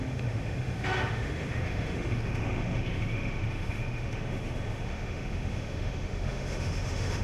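Street traffic on a wet road: engines running in a steady low rumble, with one short car-horn toot about half a second in. A passing vehicle's tyres hiss on the wet asphalt near the end.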